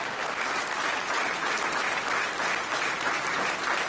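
A large crowd applauding, dense and steady clapping.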